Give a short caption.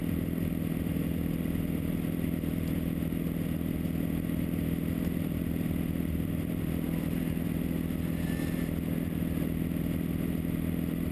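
Snowmobile engine idling steadily while the sled stands still, with no revving.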